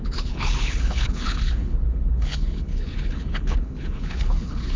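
Paper pages of a hardcover picture book being turned by hand: a longer swish about a second in, then short crinkles and light taps as the pages are flattened.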